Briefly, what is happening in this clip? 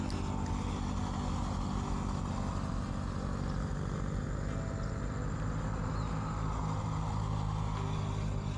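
A small engine running steadily, a low, even hum under a rushing noise.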